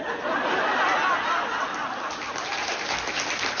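Audience laughing, with clapping starting about halfway through and building into applause.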